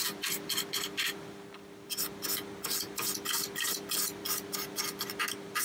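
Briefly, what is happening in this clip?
Paintbrush bristles scrubbing and dabbing weathering wash into the plastic hopper sides of a model wagon.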